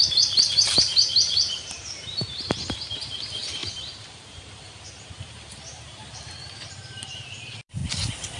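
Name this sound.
bird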